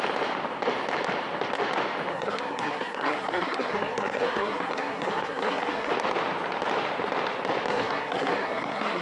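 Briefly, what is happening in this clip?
Professional fireworks display.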